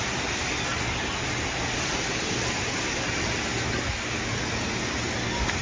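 Steady seaside wash of wind and surf with a low hum underneath. Near the end come a couple of dull thumps and a short high chirp.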